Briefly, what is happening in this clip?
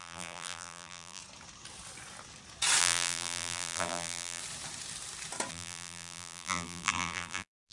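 Boiled fiddleheads and their hot water tipped from a saucepan into a stainless-steel colander.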